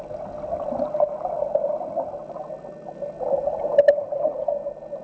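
Muffled, low gurgling of flowing river water heard from underwater, with one short sharp click about four seconds in.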